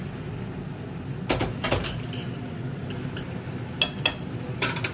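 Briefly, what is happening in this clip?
Metal tongs clicking and scraping against a stainless steel frying pan while spaghetti is tossed in garlic and olive oil over a soft sizzle. The clicks come in scattered clusters over a steady low hum.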